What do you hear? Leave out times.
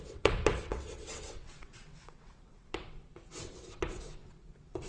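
Chalk writing on a blackboard: a run of short, irregular scratching strokes and taps as the letters are written.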